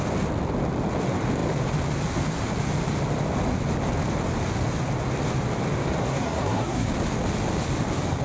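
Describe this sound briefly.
Steady rush of wind over the microphone of a camera on a hang glider in flight.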